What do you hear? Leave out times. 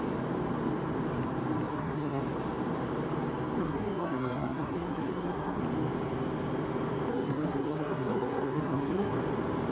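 Steady engine and tyre noise of a car driving on a paved road, heard from inside the cabin, with a constant low drone.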